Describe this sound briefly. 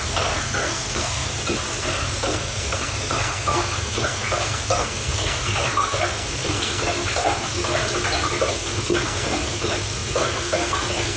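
Bathroom faucet running steadily into the sink.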